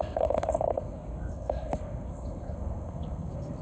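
An animal's harsh, rapidly pulsed call, lasting about a second, followed by two short sharp clicks just before the two-second mark, then a faint steady outdoor background.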